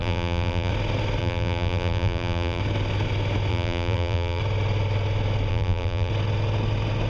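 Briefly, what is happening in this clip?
Motorcycle engine running at a steady road speed.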